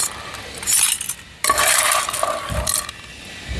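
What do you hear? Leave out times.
A utensil scraping and clinking against a pan as cooked clams, mussels and cherry tomatoes are scooped into a container, with the shells clattering. The sound comes in several short bursts.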